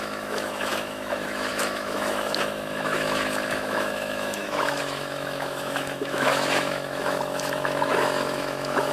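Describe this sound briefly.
Small outboard motor on an inflatable boat running steadily.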